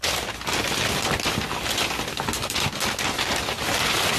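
Paper wrapping crinkling and rustling in hands as an item is unwrapped, a dense crackle that starts just after the opening moment and eases near the end.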